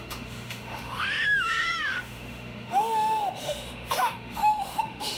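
Baby squealing and cooing: a high squeal that rises and falls about one and a half seconds in, then shorter, lower coos, with a few soft clicks between them. The baby is smiling throughout, so these are happy, excited sounds rather than crying.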